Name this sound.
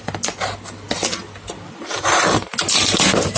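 box cutter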